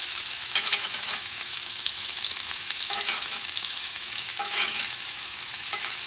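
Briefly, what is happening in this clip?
Bison tomahawk steak sizzling with butter on a hot cast iron grill pan, a steady hiss. A metal spoon scrapes and taps against the pan and bone a few times.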